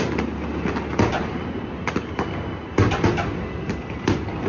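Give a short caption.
Fireworks going off in a dense, continuous barrage: aerial shells bursting and ground-level fireworks crackling, many sharp bangs and pops at irregular intervals.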